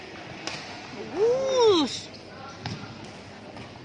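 Badminton rally in a large hall: a few sharp hits, typical of rackets striking the shuttlecock, and, a little over a second in, one loud shout that rises and falls in pitch.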